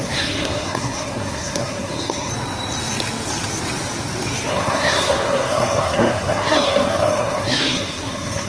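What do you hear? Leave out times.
Birds calling over and over in runs of quick falling chirps.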